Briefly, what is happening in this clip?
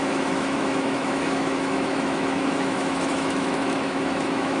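Steady mechanical hum: a constant low drone with fainter steady tones above it over an even hiss, unchanging throughout.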